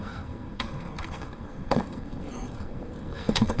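Ice cubes dropped into a styrofoam cooler onto ice and plastic water bottles: a few scattered sharp clinks and knocks.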